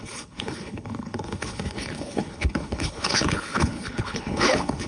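Packing tape being ripped off a cardboard shipping box, with rasping tears and cardboard scraping. The two loudest rips come a little past halfway and near the end.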